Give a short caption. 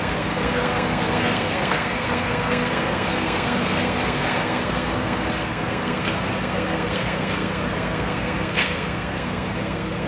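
Hitachi Zaxis 350 high-reach demolition excavator's diesel engine running steadily under hydraulic load.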